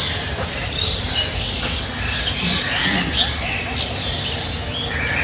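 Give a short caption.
Many birds chirping and calling over a steady low background rumble.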